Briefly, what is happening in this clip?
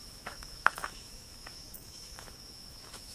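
Insects calling in one steady high tone, with a few short rustles and footsteps on leaf litter scattered through it.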